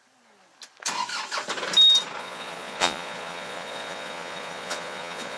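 Kubota tractor's diesel engine starting about a second in, loudest as it catches, then idling steadily. A brief high beep sounds as it starts, and a sharp click comes about halfway through.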